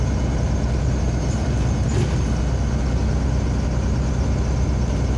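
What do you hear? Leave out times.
MAZ-203 city bus driving, heard from inside the passenger cabin: a steady low engine hum with road noise and an occasional faint rattle.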